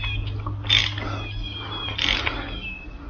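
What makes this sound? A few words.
fork cap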